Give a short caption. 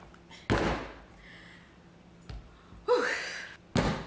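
A chef's knife chopping through a raw butternut squash onto a plastic cutting board: about eight sharp thunks, unevenly spaced.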